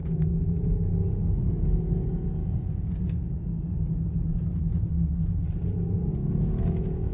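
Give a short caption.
Steady low rumble of engine and tyre noise inside the cabin of a Toyota Camry as it drives along a gravel road.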